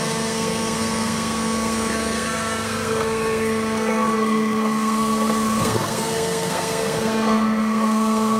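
Hydraulic power unit of a wood-chip bagging press baler running with a steady machine hum. About five and a half seconds in, the hum's note dips and shifts for a moment, with a few light knocks, then settles again.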